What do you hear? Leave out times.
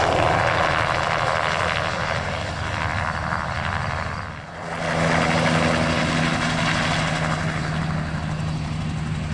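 Crop-dusting helicopter (a Bell 206-type) flying low passes, its rotor chop and turbine whine steady and loud.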